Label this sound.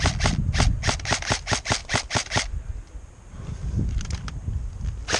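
airsoft gun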